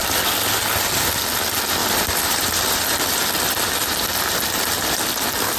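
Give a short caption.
Chicken tocino pieces frying in vegetable oil in a pan: a steady sizzle, with now and then a wooden spatula stirring them.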